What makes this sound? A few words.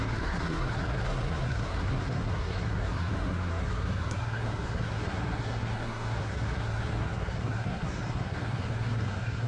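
tractor engine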